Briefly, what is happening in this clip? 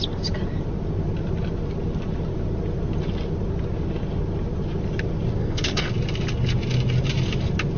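A person chewing a soft cookie.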